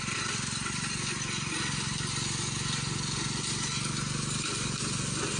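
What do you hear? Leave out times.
Small riding lawn mower's engine running steadily while mowing, growing louder as it comes closer.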